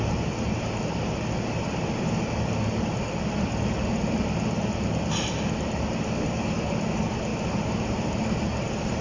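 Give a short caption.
Steady hum of an engine or motor running without change.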